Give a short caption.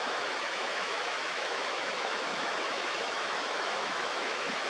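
Steady rushing of flowing water, an even hiss that neither rises nor falls, with no bird calls.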